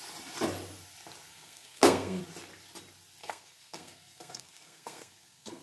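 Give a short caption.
Puri deep-frying in hot oil in a kadai, the oil sizzling steadily, while a metal spatula repeatedly taps and scrapes against the pan as the puri is pressed down to make it puff up.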